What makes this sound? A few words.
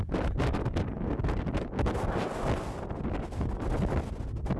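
wind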